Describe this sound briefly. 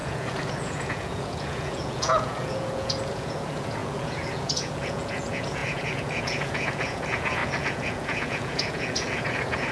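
Flock of waterfowl on a pond calling.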